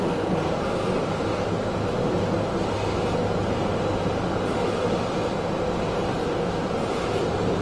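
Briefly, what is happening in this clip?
Tram running along its track, heard from inside the car: a steady rumble of wheels on rails and running gear.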